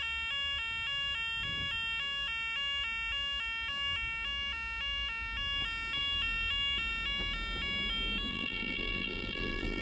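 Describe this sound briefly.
Level crossing warning alarm sounding continuously, a two-tone yodel that alternates rapidly between pitches.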